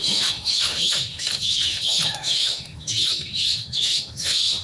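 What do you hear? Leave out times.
Many small birds chirping continuously in the background.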